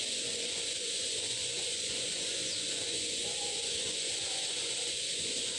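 Steady hiss of room tone with a faint steady hum, unchanging throughout. The hand mixing of the dough in the bowl makes no distinct sound.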